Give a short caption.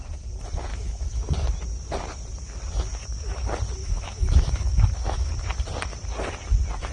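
Footsteps of a person walking at an unhurried pace, with a steady high drone of insects behind.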